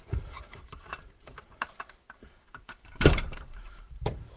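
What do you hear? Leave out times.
Handling noise of a blue plastic electrical box and Romex cable being worked into a drywall cutout: scattered knocks, clicks and rustles.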